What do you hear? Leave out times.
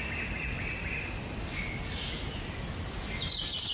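A songbird singing.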